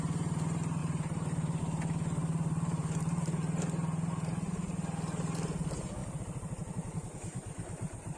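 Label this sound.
motorcycle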